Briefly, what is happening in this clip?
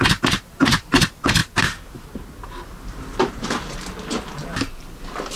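Nail gun firing nails into a wooden strip on a chipboard panel.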